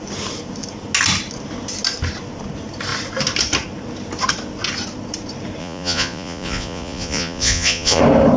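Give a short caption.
Scattered clicks, taps and knocks of a satellite receiver being put back together by hand with a screwdriver, as its circuit boards and plastic case are handled.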